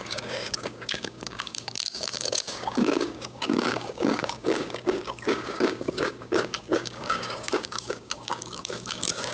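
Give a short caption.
A person eating fried rice and crispy fried snacks close to a clip-on microphone.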